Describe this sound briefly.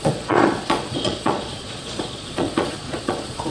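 Irregular light metallic clicks and ticks, with several sharper knocks, as hand tools and engine parts are worked and moved on a motorcycle engine being fitted into its frame.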